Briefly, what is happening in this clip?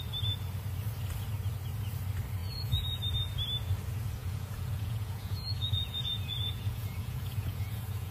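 White-browed scrub robin singing.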